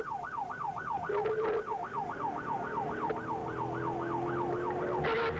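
Police car siren on a fast yelp, rising and falling about four times a second, until it breaks off into a different pattern near the end.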